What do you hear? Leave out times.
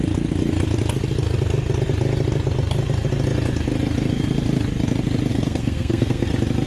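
Flex 150 RS pit bike's single-cylinder four-stroke engine running as the bike slows and stops.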